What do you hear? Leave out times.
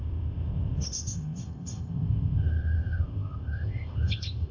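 Orange-headed thrush singing in bursts of fast, varied, high warbling and whistled phrases, broken by short pauses.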